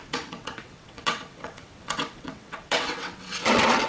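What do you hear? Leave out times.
Plastic knocks and clatter as a Tamiya Stadium Raider body shell is handled and fitted onto a TL-01 radio-controlled truck chassis.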